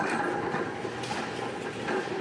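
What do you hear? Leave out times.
A steady clatter of many small knocks and clicks over a loud, noisy rattle.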